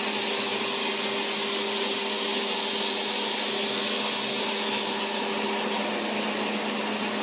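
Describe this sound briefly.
KFQ-model paperboard slitter-rewinder running steadily: a continuous loud machine noise with a low hum and a higher tone that fades in and out.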